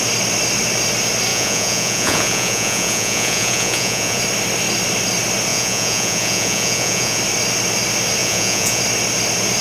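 Steady night insect chorus over constant hiss and a low hum, with one short click about two seconds in.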